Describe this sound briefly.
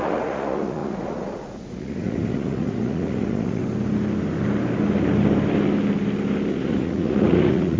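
Piston engines of a biplane flying boat running steadily.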